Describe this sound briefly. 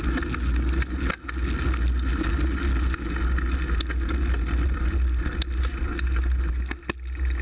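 Steady rushing noise of a mountain bike in motion: wind buffeting the camera's microphone and knobby tyres rolling over gravel and dirt trail. Scattered knocks and rattles come through as the bike goes over bumps.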